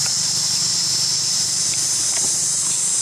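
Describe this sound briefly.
Steady high-pitched insect chorus.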